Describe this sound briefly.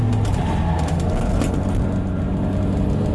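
Porsche 944 Turbo's turbocharged 2.5-litre four-cylinder engine heard from inside the cabin at racing speed. It revs up through the gears, with the pitch dropping sharply at each upshift.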